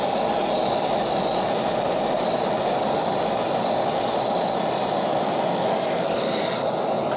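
Gas torch flame burning with a steady, loud roaring hiss while heating an iron mould. The high hiss in the flame drops away shortly before the end.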